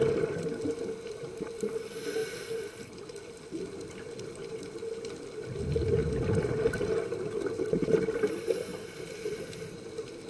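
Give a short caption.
Scuba breathing heard underwater through a regulator.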